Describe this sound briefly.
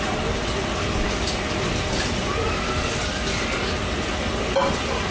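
Thick curry simmering in a non-stick frying pan: a steady bubbling hiss with faint pops.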